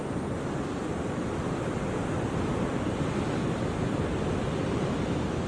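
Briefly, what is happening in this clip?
Ocean surf: a steady, continuous wash of waves breaking and whitewater rolling in, with no separate crashes standing out.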